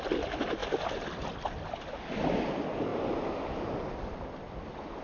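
Small surf waves washing onto a sandy beach, with a swell of washing water about two seconds in, and wind buffeting the microphone.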